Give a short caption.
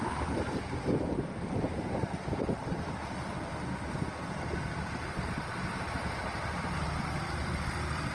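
Case 2090 tractor's six-cylinder diesel engine running steadily as the tractor drives slowly across gravel.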